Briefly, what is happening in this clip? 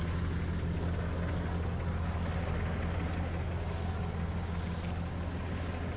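An engine idling steadily, a low even drone with no change in speed.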